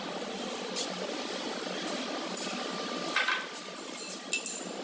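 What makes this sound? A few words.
tools on tile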